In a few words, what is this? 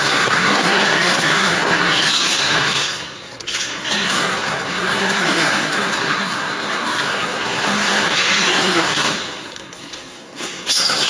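robot motor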